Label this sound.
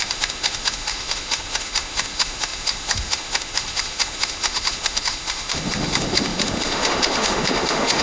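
clip-clop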